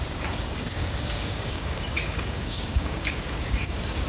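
A small bird calling a short, high note that falls in pitch, three times, over a quiet background. Faint scrapes of a carving knife paring sycamore wood can be heard between the calls.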